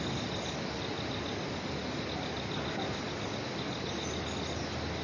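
Steady high, pulsing insect trill over a faint even background hiss.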